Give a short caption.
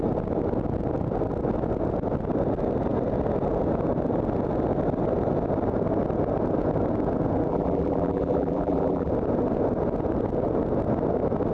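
Steady, loud engine and airflow drone inside the cargo cabin of a military transport aircraft in flight.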